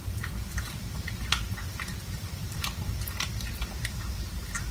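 A pet chewing and crunching through a freshly caught rabbit: irregular crunches and clicks of teeth on bone and flesh, a few a second, over a low steady background rumble.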